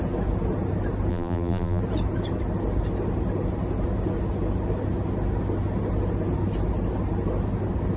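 A boat's engine running at a steady low drone, with an even rush of water and wind noise over it.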